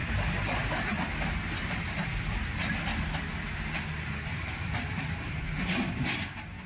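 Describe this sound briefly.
Diesel engines of farm tractors and a backhoe loader running steadily, with steel tractor trolleys clanking and rattling now and then.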